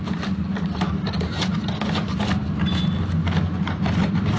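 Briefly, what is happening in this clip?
A toy RC car's plastic pistol-grip remote control being worked loose from the clips of its cardboard display box: scattered small plastic clicks and cardboard scrapes, over a steady low hum.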